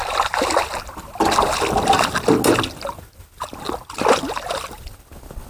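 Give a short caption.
Water splashing and sloshing in irregular bursts as a hooked golden dorado thrashes at the surface beside a boat and is pulled in by hand.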